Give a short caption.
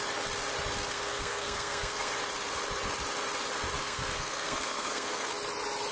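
Electric drill spinning a wire cup brush against the rusty steel blade of an old crosscut saw, stripping the rust: a steady motor whine over the scratchy hiss of the wire bristles on the metal.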